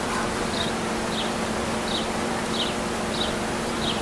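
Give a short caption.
Insects: a steady low buzzing hum.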